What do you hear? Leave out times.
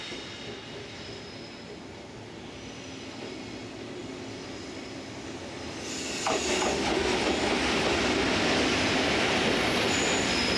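JNR Class EF65 electric locomotive hauling empty flat wagons past at close range.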